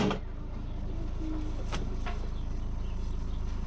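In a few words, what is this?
engine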